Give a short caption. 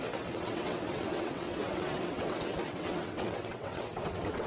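Front-loading washing machine on a high-speed spin with a heavy unbalanced load, shaking itself to pieces: a continuous loud clatter of banging and rattling, with many sharp knocks as the drum smashes against the broken frame and casing.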